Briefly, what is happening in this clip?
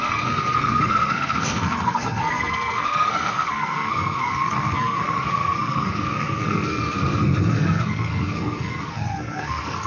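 Electric motor and gearbox of an RC scale crawler truck whining as it drives, the pitch rising and falling continuously with the throttle, over a rougher low noise from the tyres on the wet ground.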